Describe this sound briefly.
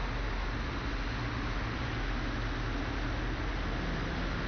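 Pegasus XL-SE microlight trike's engine running steadily in flight, with rushing air over the microphone.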